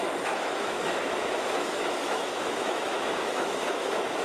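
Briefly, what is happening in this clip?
R62A subway train at the platform: two bursts of hissing.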